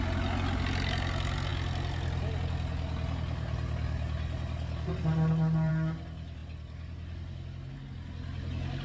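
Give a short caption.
Diesel engine of a Hyundai dump truck running as the truck drives up and passes close by, growing louder as it nears.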